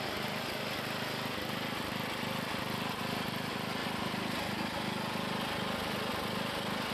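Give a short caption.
Riding lawn tractor's Briggs & Stratton engine running steadily, with an even pulsing beat and no change in speed.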